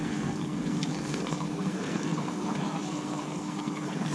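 Steady rush and trickle of river water flowing past the canoe, with a faint steady hum underneath.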